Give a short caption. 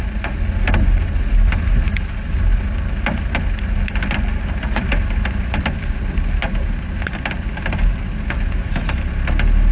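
Land Rover Discovery 300 Tdi's 2.5-litre four-cylinder turbodiesel running as the truck drives through mud, heard from a camera mounted outside the body.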